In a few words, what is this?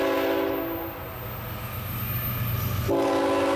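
train horn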